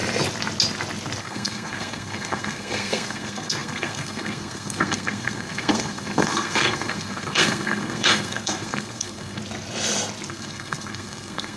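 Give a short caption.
Sinigang broth simmering in a stainless pan with a faint, steady bubbling hiss.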